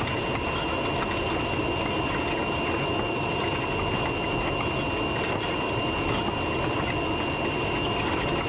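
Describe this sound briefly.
A John Deere tractor pulling a Claydon Hybrid seed drill across a tilled field.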